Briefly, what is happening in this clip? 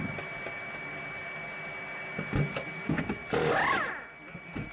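Two short loud bursts of pneumatic wheel guns during a pit-stop tyre change, each falling in pitch as a wheel nut is run down and tightened.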